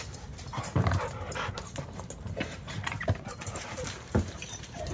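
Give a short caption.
Dogs playing.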